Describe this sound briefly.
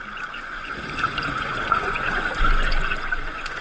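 Scuba diver breathing through a regulator, heard through a GoPro Hero 3's underwater housing.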